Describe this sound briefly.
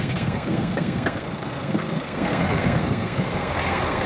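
A van engine running as it pulls away down a street.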